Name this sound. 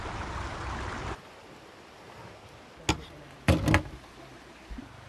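river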